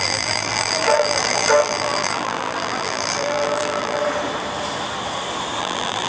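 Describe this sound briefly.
Manchester Metrolink Bombardier M5000 trams running past close by on street track, a coupled pair rolling slowly alongside. A steady rumble with high-pitched whining tones over it.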